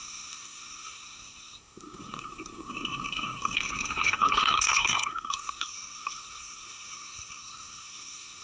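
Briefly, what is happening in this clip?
A scuba diver's regulator breathing, heard underwater.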